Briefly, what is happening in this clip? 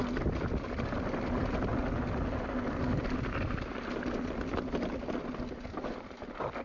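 Mountain bike rolling over a rough dirt trail.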